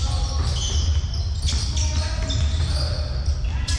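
Basketball game sounds in a hall: a ball bouncing on the court several times, with short high squeaks and voices calling out over a steady low rumble.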